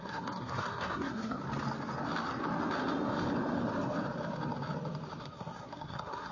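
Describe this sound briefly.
A bike clattering and rattling as it rides over a rough, bumpy unpaved street, with road and traffic noise throughout.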